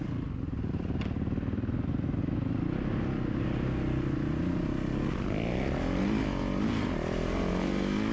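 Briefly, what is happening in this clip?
450cc four-stroke single-cylinder dirt bike engine being ridden hard off-road, its pitch climbing and dropping again and again as the throttle is worked.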